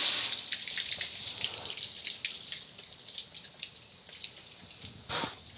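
Water pouring over a gas grill's metal lid and control panel, cut off under half a second in, followed by scattered drips and trickles falling from the wet grill. A few louder short knocks come near the end.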